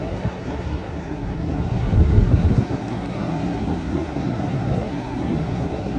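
Wind rumbling on the microphone over small waves washing at the shoreline, rising briefly a couple of seconds in. A faint steady low hum runs through the middle.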